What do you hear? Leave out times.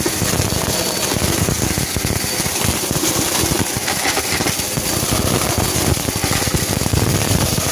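Upright bagless vacuum cleaner running as it is pushed back and forth over carpet, with a constant crackle and rattle of small glittery debris being sucked up into its clear bin.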